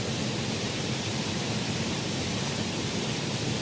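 Small muddy stream flowing and rushing steadily, an even wash of moving water.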